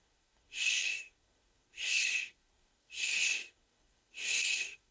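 A person's voice saying the 'sh' sound /ʃ/ four times in a row, each a short hiss about half a second long with a pause of about a second between. It is the /ʃ/ sound spelled with 's', as in 'sure'.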